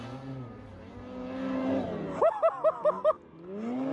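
Snowmobile engine revving hard in deep powder, its pitch rising and falling with the throttle; about halfway through comes a quick run of five short, loud, high-pitched blips, then the engine climbs in pitch again.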